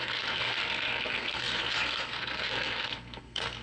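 A long stirrer clinking rapidly against the inside of a glass tumbler and the ice cubes in a milky drink, a dense run of clinks that breaks off about three seconds in, followed by a couple of separate clinks.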